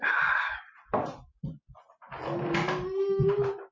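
A child's voice making loud noises, ending in a long held wail near the end.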